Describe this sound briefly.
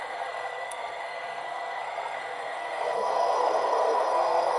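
MTH RailKing O-gauge PCC streetcar model running on three-rail track.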